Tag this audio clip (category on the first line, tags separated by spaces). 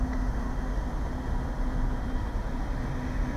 Soundscapes > Nature
alice-holt-forest data-to-sound field-recording modified-soundscape natural-soundscape nature phenological-recording raspberry-pi sound-installation soundscape weather-data